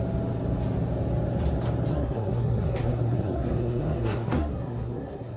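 Steady low machine hum inside an airport jet bridge, with scattered light clicks and knocks from suitcases rolling over the carpet and people walking toward the aircraft door. The sound fades away near the end.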